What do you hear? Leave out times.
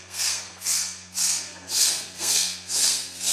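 A men's chorus hissing together in pulses as a supported-breath warmup.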